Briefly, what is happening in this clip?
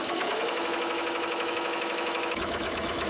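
Ricoma MT 1501 15-needle embroidery machine stitching a left-chest logo into a hooped sweatshirt.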